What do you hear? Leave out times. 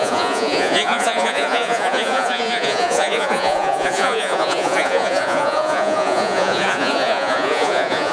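Crowd chatter: many voices talking over one another at once, at a steady level with no pauses.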